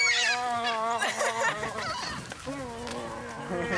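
Gulls calling over and over, short rising and falling cries. Under them a steady, low pitched tone is held for about a second, twice, once at the start and again near the end.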